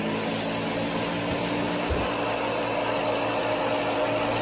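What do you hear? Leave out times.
Small electric motor and belt drive of a miniature model wheat thresher running steadily with a motor whine.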